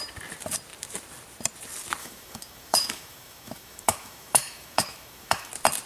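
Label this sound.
hand saw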